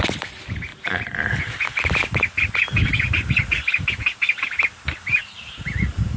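Young ducks peeping: a quick run of short, high, repeated peeps through the middle, with a couple of single chirps near the end. A loud thump near the start, with low rustling and handling noise underneath.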